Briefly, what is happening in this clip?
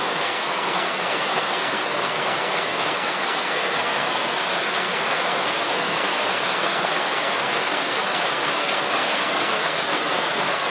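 Waterfall pouring over rock, a steady, unbroken rush of falling water.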